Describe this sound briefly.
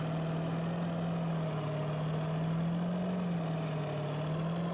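Lifted Ford mega truck's diesel engine running at low, steady revs as it crawls through deep mud.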